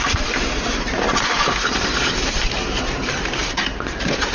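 Cardboard phone box and its inner tray being handled and opened: a few light clicks and taps over a steady hiss.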